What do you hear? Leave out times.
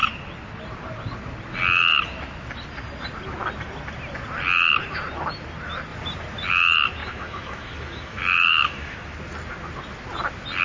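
A frog calling.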